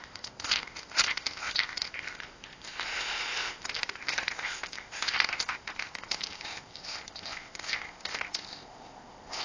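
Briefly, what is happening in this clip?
Aerosol spray can of matte silver paint spraying in many short hissing bursts.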